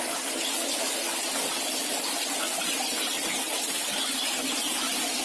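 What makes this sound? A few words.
running water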